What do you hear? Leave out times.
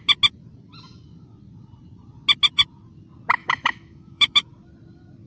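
Common moorhen calling.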